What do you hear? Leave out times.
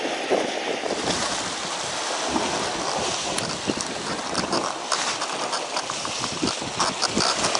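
Sea water washing and splashing against shore rocks: a steady rush with many small sharp splashes through it.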